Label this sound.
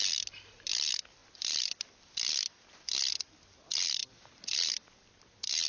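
fishing reel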